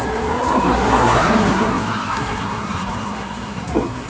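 A car passing on the road, its tyre and engine noise swelling to its loudest about one and a half seconds in and then fading. A short, sharp knock comes near the end.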